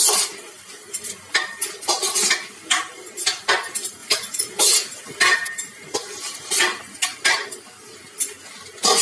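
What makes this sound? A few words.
spatula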